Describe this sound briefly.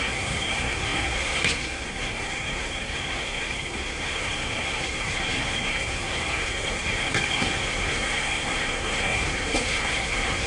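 Small hand tools clicking while wires are connected to an electrical receptacle.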